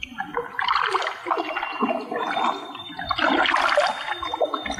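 Kayak paddle working the water: splashing and water trickling off the blade, with two louder splashes, about a second in and again between three and four seconds in.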